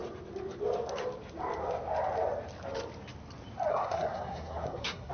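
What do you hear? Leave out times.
Dogs barking on and off, a string of irregular barks.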